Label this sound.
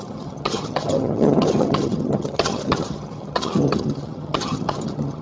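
punching bag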